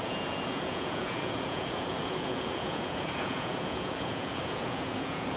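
ICE high-speed train rolling past through the station, a steady rumble with a faint high whine.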